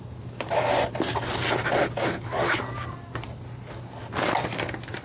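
Scattered scraping, rubbing and rustling sounds with a few light knocks, from things being handled on a kitchen counter, over a faint steady hum.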